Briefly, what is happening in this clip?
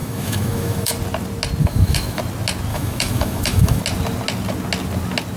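Hand screwdriver backing out the side mounting screws of a motor controller mount.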